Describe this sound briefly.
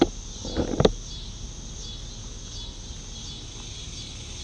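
Cottontail rabbit biting and crunching a carrot close to the microphone, in short bouts.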